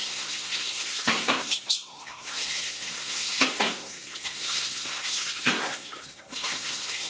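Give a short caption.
Water poured repeatedly from a plastic dipper over a baby monkey, splashing onto a plastic stool and wet concrete.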